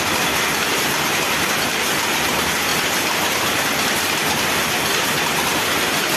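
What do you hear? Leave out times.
Power looms with jacquard heads running together, a loud, steady clatter of many fast strokes that blend into one continuous noise.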